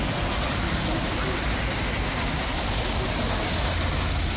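Steady hiss of rain with a low rumble of city street noise.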